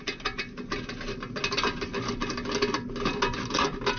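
Quarter-inch nut driver backing small screws out of a sheet-metal plate: a steady run of rapid small metallic clicks and ticks.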